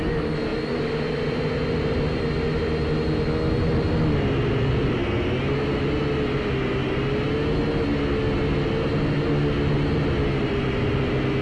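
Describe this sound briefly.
Syma X5C quadcopter's four brushed motors and propellers buzzing in flight, heard up close through its onboard camera.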